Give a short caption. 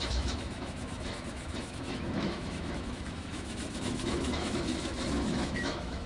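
Red Scotch-Brite abrasive pad scrubbed back and forth by hand over the 316 stainless steel body of an M16 charcoal grill: a continuous rhythmic rasping rub. The pad is putting a brushed grain finish on the steel and taking out blemishes.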